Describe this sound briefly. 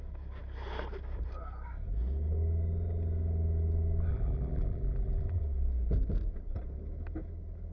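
Subaru Impreza WRX STI's turbocharged flat-four engine heard from inside the cabin. It swells and eases several times as the car is driven and slowed on a cone course, with a deep rumble throughout.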